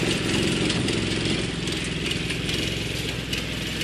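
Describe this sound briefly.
Diesel engine of a John Deere 35G compact excavator running steadily under digging load.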